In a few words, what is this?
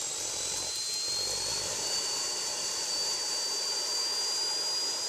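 gas turbine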